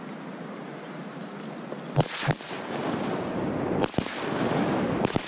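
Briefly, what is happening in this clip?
Shotgun shots from duck hunters firing at incoming ducks.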